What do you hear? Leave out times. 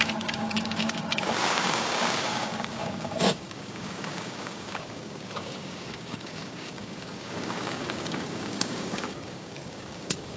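Small wood stove fire crackling, mixed with rustling of a jacket and light knocks of gear being handled.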